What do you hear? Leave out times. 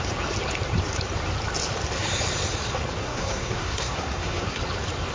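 Steady low rumble of wind on the microphone.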